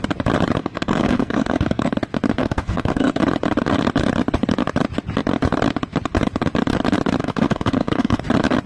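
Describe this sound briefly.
Daylight fireworks: aerial shells bursting overhead in a rapid, unbroken barrage of explosions and crackle, dense enough to run together into one continuous rattle.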